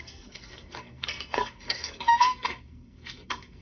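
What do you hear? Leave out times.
Hard parts of a cup sealing machine being handled during assembly: a quick run of clicks and clinks, some ringing briefly.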